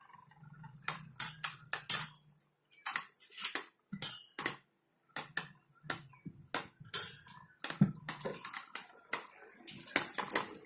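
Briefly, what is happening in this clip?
Two Beyblade Metal spinning tops battling in a plastic basin just after launch.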